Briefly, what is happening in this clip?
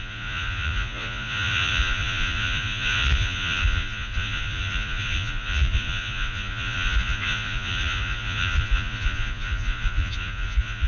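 Mountain bike descending a rocky downhill trail at speed: a continuous rumble of tyres and suspension with frequent sharp knocks over rocks, a steady high buzz over it, and wind on the helmet camera's microphone.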